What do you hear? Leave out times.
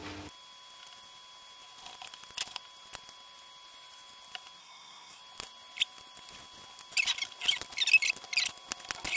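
Light scattered taps and clicks of card being pressed and handled.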